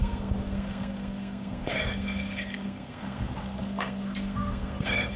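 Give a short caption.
Chopped walnuts poured from a bowl and scattered by hand over shredded kadaif pastry in a wide metal baking tray: faint rustling and pattering in a few short spells, with several light clicks and clinks. A steady low hum runs underneath.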